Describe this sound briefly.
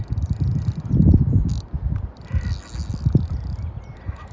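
Salmon fishing reel's click-and-pawl check ratcheting while a hooked salmon is played.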